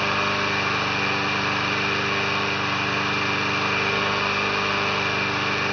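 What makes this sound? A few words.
lawn mower engine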